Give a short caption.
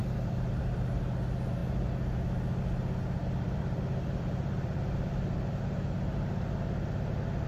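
Ford Torino's engine running steadily at cruise, heard inside the cabin with road noise; its pitch holds level, with no shift heard.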